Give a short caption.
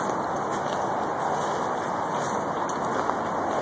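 Footsteps walking along a leaf-littered dirt trail: soft, scattered faint ticks over a steady background hiss.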